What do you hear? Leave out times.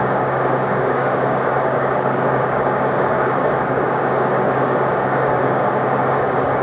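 TOS SN63B metal lathe running steadily under power, its geared headstock and feed making a continuous mechanical noise with a low hum, while a carbide high-feed insert cuts the spinning wheel hub.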